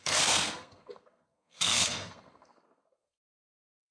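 Carriage of a 1970s Brother knitting machine pushed across the needle bed, sliding twice with a short scraping rattle, about a second and a half apart.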